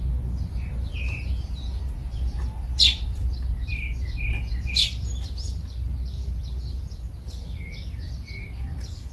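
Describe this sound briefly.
Eurasian tree sparrows chirping.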